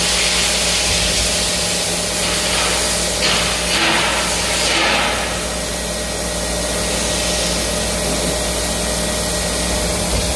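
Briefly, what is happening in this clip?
Mazak VTC-20C vertical CNC machining centre running: a steady machine hum with long stretches of hissing and a few brief louder bursts.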